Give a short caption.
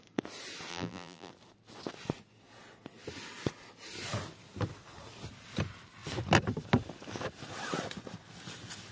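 Irregular clicks, light knocks and rustling of gloved hands handling plastic parts and trim around a car's blower motor housing under the dashboard.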